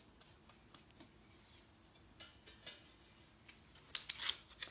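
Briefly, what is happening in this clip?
A metal loaf-pan casting pattern being dusted with parting powder: scattered light taps and clinks of the bottle and a small brush against the pan.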